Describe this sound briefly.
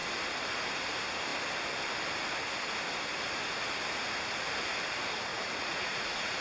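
Waterfall rushing steadily: an even, unbroken wash of falling water with no changes.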